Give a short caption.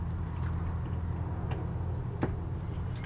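A person dropping onto a stone pool deck in a pretended fall.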